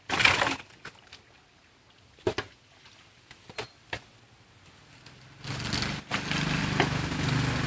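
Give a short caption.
Scattered knocks and scrapes from hand work clearing wet muck out of a drain into a steel wheelbarrow.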